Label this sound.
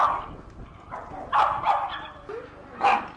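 dog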